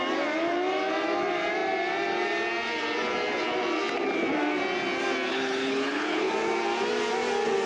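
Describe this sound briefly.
Several 600cc micro sprint cars racing together, their motorcycle-type engines revving high and rising and falling in pitch as they run through the turns and down the straights, the engines overlapping throughout.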